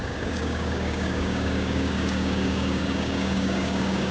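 Mercedes-AMG GLC 43 Coupé's twin-turbo V6 idling steadily with the car parked, heard from outside by its exhaust: a loud, even hum that neither rises nor falls.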